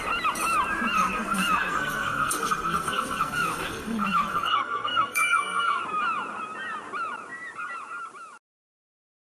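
A flock of birds calling, many short overlapping cries at once, cutting off abruptly near the end. A short bright ding sounds a little past halfway.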